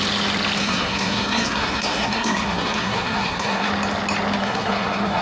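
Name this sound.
kitchen appliance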